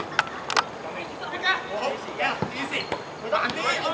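Footballers' voices calling out to one another during play, with a quick run of sharp knocks in the first second.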